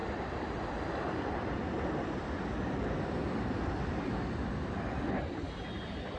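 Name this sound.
jet aircraft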